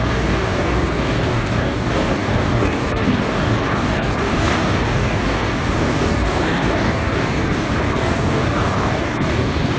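Steady background room noise, a low rumble with a hiss over it, with a single faint knock about three seconds in.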